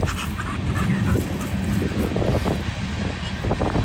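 Low wind rumble and rubbing on a handheld phone microphone, with scattered soft rustles and clicks.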